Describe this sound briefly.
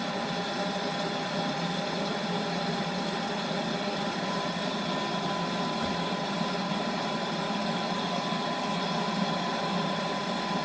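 Thermomix TM5 blender-cooker running at about speed 5 to 6, its blade motor spinning steadily to stir hot butternut squash soup, with an even whine over a churning noise.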